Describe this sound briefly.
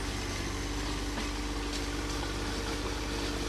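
John Deere 1025R compact tractor's three-cylinder diesel running steadily while a rear scrape blade drags through loose gravel, with crunching and clicking of rock under the blade.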